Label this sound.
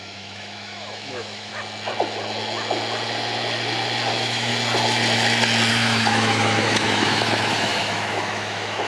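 lure motor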